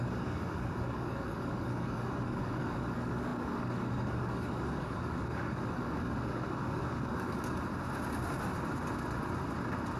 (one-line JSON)
{"title": "Rue Saint-Urbain, Montréal, QC, Canada - Quieter street, Heli and pigeons", "date": "2021-08-18 17:09:00", "description": "st Urbain St, Zoom MH-6 and Nw-410 Stereo XY", "latitude": "45.52", "longitude": "-73.59", "altitude": "67", "timezone": "America/Toronto"}